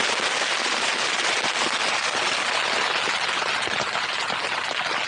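Rain and hail striking the canvas of a tipi tent, heard from inside as a dense, steady patter of many small hits that eases slightly toward the end.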